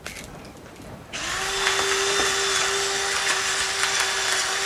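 Electric salt-and-pepper grinder running over a salad bowl, its small motor starting about a second in and then running steadily with a constant whine and hiss.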